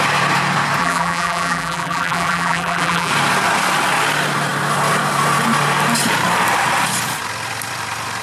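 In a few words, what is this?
tractor engine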